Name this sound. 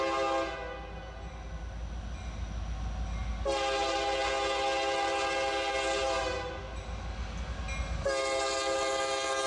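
train horn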